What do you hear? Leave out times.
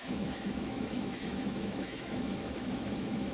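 Short plastic clicks and taps from a cordless handheld vacuum's clear dust container being handled and fitted back on, about seven in all.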